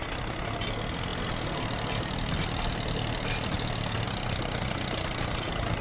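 Tractor engine running steadily with a low, even drone.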